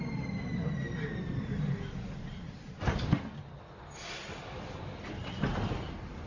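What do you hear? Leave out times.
Škoda Varsovia metro train's electric drive whining down in pitch as it brakes to a stop.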